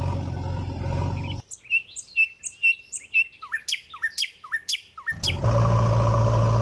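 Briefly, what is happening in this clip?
Heavy diesel engine sound running in several edited clips that start and stop abruptly.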